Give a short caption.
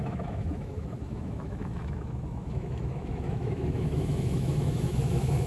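Automatic car wash brushes and water spray going over the car, heard muffled from inside the cabin, swelling and fading in waves over a low rumble, with the Corvette's V8 idling underneath.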